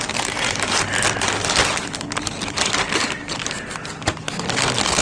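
A mailed package being opened by hand: packaging crinkling and rustling in many small irregular crackles, with some tearing.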